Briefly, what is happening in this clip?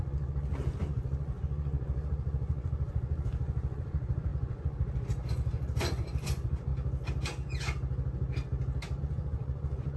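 Motorcycle engine idling steadily with a low hum.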